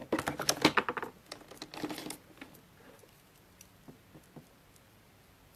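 A quick run of small clicks and taps lasting about two seconds, then a few faint single ticks: makeup items being handled.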